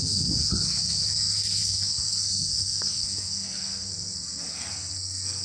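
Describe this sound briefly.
A steady, high-pitched chorus of insects, with faint handling knocks and a low hum beneath it.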